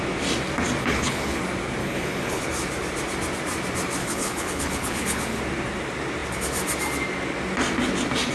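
Chalk writing on a chalkboard: short scratching strokes and light taps as a molecular structure diagram is drawn, with quick runs of strokes about two and a half and six and a half seconds in.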